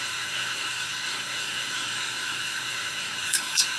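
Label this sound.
scissors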